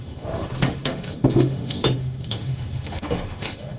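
Clatter of tableware and utensils: several short, sharp clinks and knocks at irregular intervals, over a steady low hum.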